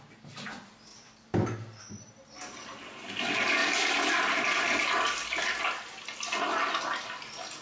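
A single knock about one and a half seconds in, then a household toilet flushing: a loud rush of water down the bowl that eases off near the end, carrying away sewage just tipped into it from a portable waste container.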